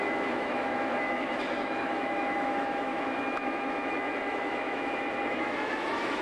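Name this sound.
diesel locomotive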